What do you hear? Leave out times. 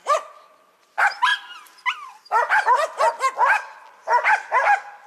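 Karelian-Finnish laikas (Finnish spitz) barking at a marten holed up in its tree nest.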